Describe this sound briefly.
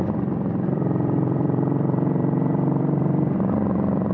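Suzuki VL800 Volusia's 805 cc V-twin exhaust on the move, running steadily under throttle with the engine note changing in a few steps.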